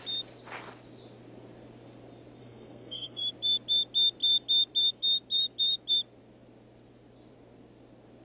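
Newly hatched northern bobwhite chicks peeping. In the middle comes a run of about a dozen short, even, high peeps, about four a second, with a few quicker, higher falling chirps near the start and again after it.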